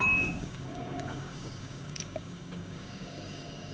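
A whisky tasting glass clinks once just after the start, a light knock with a brief high ring, as it is set down or tapped. Then quiet room tone with a few faint ticks.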